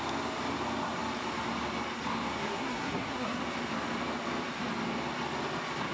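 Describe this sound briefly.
2004 Victory Vegas motorcycle's V-twin engine idling steadily.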